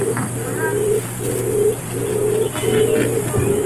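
Domestic pigeon cooing: a run of about seven short, low coos in a row.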